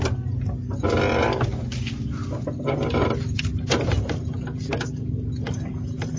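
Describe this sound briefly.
Fishing reel being cranked in, with repeated clicking and metallic rattling, as a small fish is brought up to the boat. A steady low mechanical hum runs underneath.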